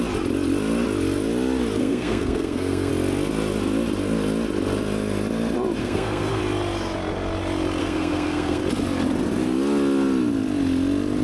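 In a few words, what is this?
dirt bike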